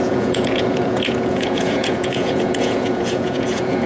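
Light metallic clicks and scrapes as a power meter's multi-pin sensor cable connector is handled and fitted onto an E4412A RF power sensor. Two sharper clicks come about half a second and just over a second in, followed by smaller ticks.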